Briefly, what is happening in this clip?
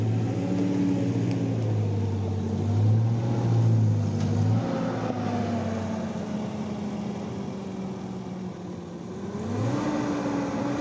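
Nissan pickup truck's engine running as it drives up over rough ground.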